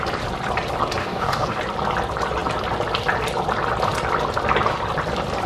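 Thick okra stew boiling in a stainless steel pot: a steady bubbling with many small pops as large bubbles burst at the surface.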